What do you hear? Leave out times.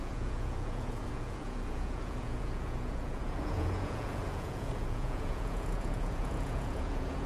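Tour bus engine running at low speed.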